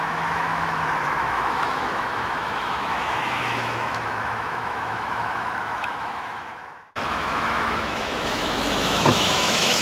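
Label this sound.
siren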